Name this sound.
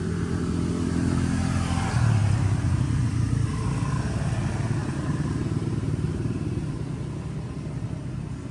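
vehicle engine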